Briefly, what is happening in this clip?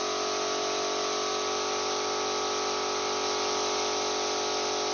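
Paint spray gun running steadily while spraying paint onto a wall: a constant machine hum under a hiss of spraying air and paint.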